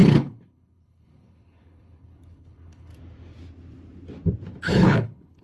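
Power drill driving screws: a run that stops just after the start, a short burst about four and a half seconds in, and another run starting near the end, with faint scraping and handling in between.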